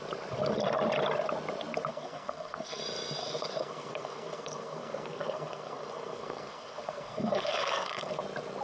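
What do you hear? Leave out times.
Underwater recording of a scuba diver breathing through a regulator.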